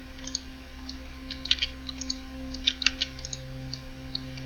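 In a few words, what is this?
computer mouse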